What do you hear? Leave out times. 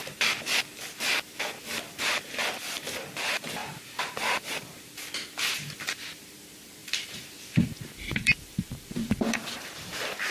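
A paintbrush scrubbing paint across a large canvas: a continuous scratchy brushing.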